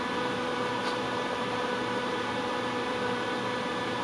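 Steady electrical hum, one constant buzzing tone with several higher overtones, unchanging in level.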